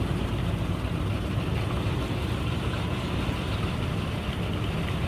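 Boat engine running steadily: a low, even drone with a steady hiss above it.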